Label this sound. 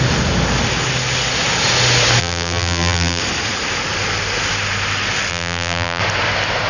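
turboprop aircraft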